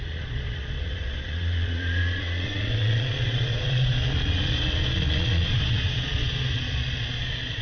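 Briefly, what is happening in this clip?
Stock Yamaha R6 inline-four motorcycle engine running at low revs as the bike rolls slowly.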